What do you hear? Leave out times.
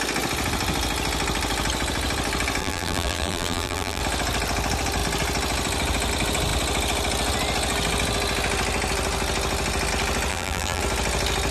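Mahindra Yuvraj 215 NXT mini tractor's single-cylinder diesel engine running steadily under load, driving a rear rotavator that tills the soil.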